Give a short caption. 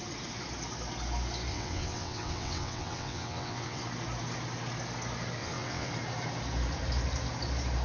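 A steady low hum with a faint hiss over it, broken by three brief low rumbles.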